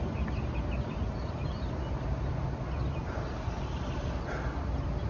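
Steady outdoor background noise, mostly a low, uneven rumble, with a few faint short chirps over it.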